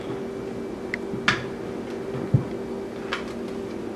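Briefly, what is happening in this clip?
Handling noises from a coil of Ethernet cable and a plastic network cable tester being picked up and moved on a table: about seven scattered short clicks and knocks.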